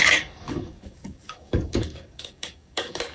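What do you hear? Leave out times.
Irregular light plastic clicks and taps from a trigger spray bottle and its pump head being handled in a sink.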